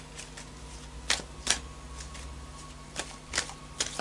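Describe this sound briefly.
A tarot deck being shuffled by hand: a run of irregular sharp card slaps and clicks, some in quick clusters.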